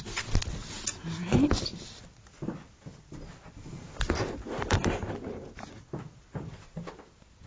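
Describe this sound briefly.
Handling noise as the camera is moved about and set in place: rustling and scraping with several sharp knocks and clicks.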